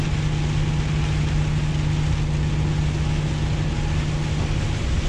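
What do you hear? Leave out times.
Lorry engine running at motorway speed, heard inside the cab, over steady tyre, road and rain noise from driving on a soaking wet road.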